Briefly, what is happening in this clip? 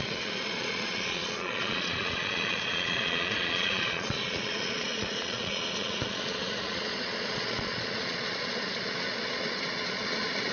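Submerged arc welding equipment running during a stainless steel weld pass: a loud, steady machine drone with a steady hum.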